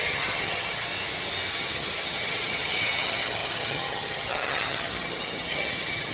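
Loud, steady workshop machinery noise with faint high whines. A dull thump about three and a half seconds in, as a foot steps onto a stacked cast manhole cover.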